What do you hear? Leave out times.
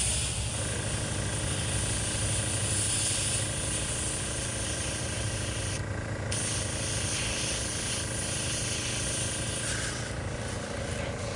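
Airbrush hissing as paint is sprayed, the hiss cutting out briefly a few times as the trigger is let off, over a steady hum.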